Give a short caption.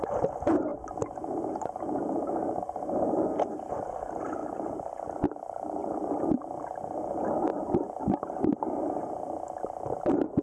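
Stream water heard underwater: a muffled, continuous gurgling rush with scattered short clicks and knocks.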